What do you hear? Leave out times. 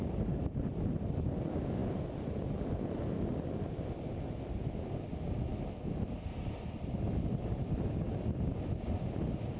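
Wind rushing over a helmet-mounted microphone with the rumble of a downhill skateboard's wheels on asphalt at speed.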